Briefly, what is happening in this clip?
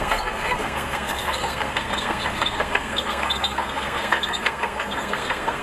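Diesel engines of heavy earthmoving machinery running steadily, with scattered sharp clanks through the din.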